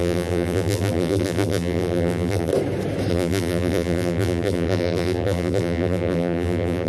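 Zenith silvertip badger shaving brush worked over a lathered cheek and jaw: soft wet brushing with scattered sharp little clicks and crackles from the lather.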